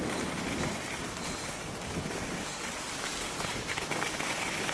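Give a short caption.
Skis sliding over firm, tracked-up snow with a continuous scraping, crackling noise, with uneven rushing wind on the microphone from moving at speed.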